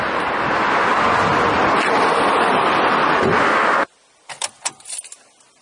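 Steady cabin noise of a car on the move, a rushing road-and-wind noise with a couple of faint knocks. About four seconds in it cuts off abruptly to a quiet stretch of small clicks and ticks.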